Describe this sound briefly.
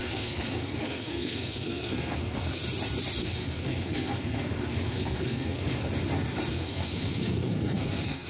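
Container freight train of flat wagons rolling past at close range: a steady rumble of steel wheels on the rails, with irregular clacks as the wheels pass over rail joints and a steady high-pitched hiss over the top.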